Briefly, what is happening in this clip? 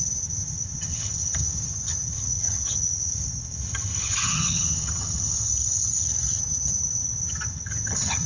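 Night insects chirring in a steady, high-pitched chorus. A few brief rustles or knocks are scattered through it.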